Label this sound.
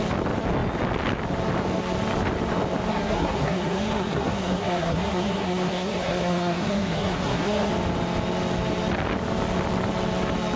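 drone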